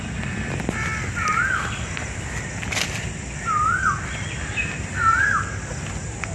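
A bird repeating a short, wavering whistled note about five times, roughly every second and a half, with a few sharp clicks in between.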